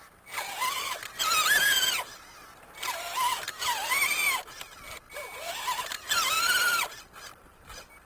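Scale RC 4x4 crawler's electric motor and gear train whining in repeated short bursts as the throttle is worked, the pitch rising and sagging in each burst as the wheels spin and bog in thick mud.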